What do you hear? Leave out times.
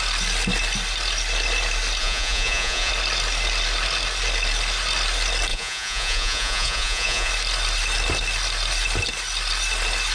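A drill spins a spring-loaded cylinder hone inside a Ski-Doo snowmobile cylinder. The lubricated hone stones grind steadily on the bore.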